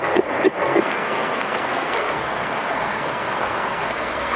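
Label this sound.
frying food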